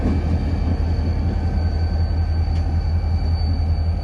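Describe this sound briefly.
Diesel locomotive rolling slowly past.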